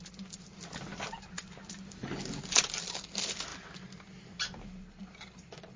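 Scattered light clicks and crinkly rustling from handling on the tabletop, with a sharper click about two and a half seconds in, over a faint steady low hum.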